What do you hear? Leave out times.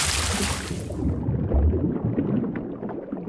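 Water rushing and gurgling over a low rumble, starting abruptly.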